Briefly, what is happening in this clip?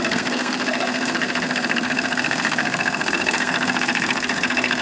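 Jensen live-steam toy engine running steadily under steam from its miniature boiler: a fast, even mechanical clatter over a constant hiss.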